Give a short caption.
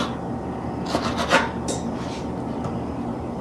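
Kitchen knife slicing through a tomato onto a wooden cutting board.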